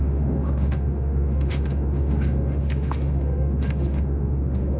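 A steady low rumble with scattered faint clicks and ticks.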